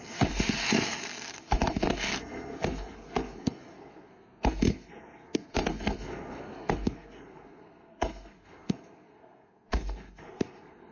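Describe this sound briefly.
Consumer fireworks going off: a dense run of bangs and crackling.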